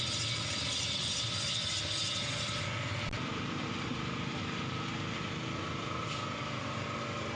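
Motor-driven cast-iron ice-shaving machine running with a steady hum, its blade shaving a block of ice with a hiss. The hiss drops away about three seconds in, after a click, while the machine's hum carries on.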